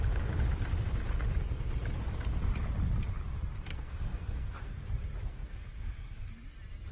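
Wind buffeting the action camera's microphone, with tyre rumble and clatter from a mountain bike riding down a dirt trail: a heavy low rumble, loud at first and easing off in the second half.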